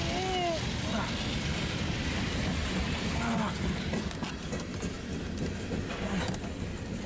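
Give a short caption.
Freight train passing.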